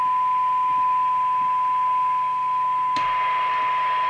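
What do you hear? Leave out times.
Steady single-pitch test tone from a Team TS6M CE-Multi CB radio's loudspeaker, the signal generator's modulation being received during receiver alignment, over a faint hiss.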